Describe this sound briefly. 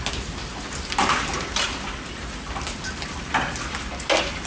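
Rain falling steadily, with individual drops tapping sharply at irregular intervals over the patter.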